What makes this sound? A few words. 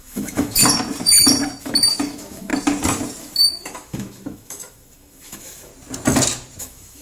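TV cabinet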